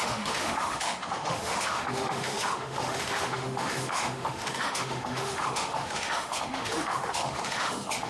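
Wooden hand loom clattering as it is worked, with rapid, irregular wooden knocks.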